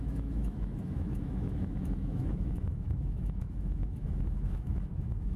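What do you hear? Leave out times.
Car cabin noise while driving through a storm on a wet road: a loud, steady low rumble of the car and its tyres on the wet tarmac, with the storm outside.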